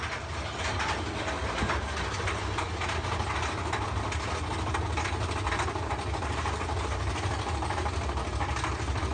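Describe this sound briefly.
Loud steady rumble of the Big Thunder Mountain Railroad mine-train roller coaster running along its track, with rapid clacking from the wheels and lift-hill chain throughout.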